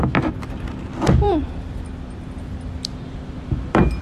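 A few sips from a glass of tea, with a short falling tone about a second in, then a sharp knock near the end as the glass is set down on the table. A faint steady hum runs underneath.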